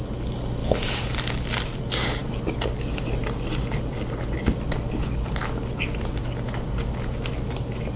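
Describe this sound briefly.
A person biting into a McDonald's double quarter pounder and chewing it, with scattered short clicks and smacks of the mouth and food over a low steady hum.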